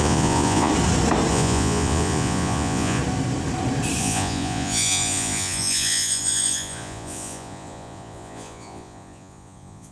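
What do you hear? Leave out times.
Kobe Electric Railway train running in and braking: loud rolling noise, a motor whine falling in pitch as it slows, and a few knocks from the wheels.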